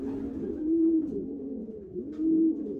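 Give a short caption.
Domestic pigeons cooing continuously.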